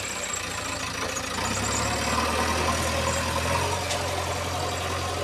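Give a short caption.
Diesel engine of a JCB 3DX backhoe loader running while the loader arm lifts and swings a bucket of stone chips.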